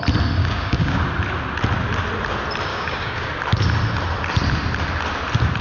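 Basketball bouncing on a hardwood gym floor during play in a large indoor sports hall, about six uneven thuds over a few seconds.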